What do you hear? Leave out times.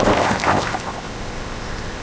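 A carp swirling and splashing at the water's surface close to the bank.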